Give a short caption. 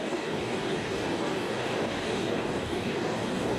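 Freight cars of a mixed freight train (tank cars, hoppers and boxcars) rolling past close by: a steady, loud rumble of steel wheels on rail with clattering over the rail joints.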